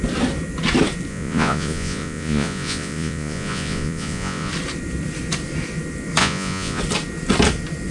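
Two-handled fleshing knife scraping fat and membrane off a beaver pelt on a fleshing beam, in irregular strokes, with a few sharper clicks near the end.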